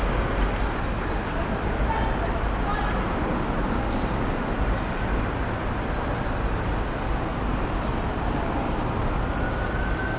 John Islip St, Westminster, London, UK - Street Ambience - Parade Ground, Millbank
Recording street ambience in Chelsea College of Art parade ground using ambisonic microphone by reynolds microphones
8 May 2019, 16:30